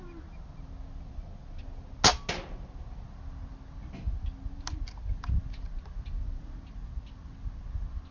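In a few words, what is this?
air rifle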